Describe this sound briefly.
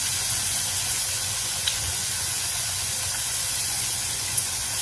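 Breadcrumb-coated potato and rice patties shallow-frying in oil: a steady sizzle with a few small pops, getting a little louder as more patties are laid into the pan.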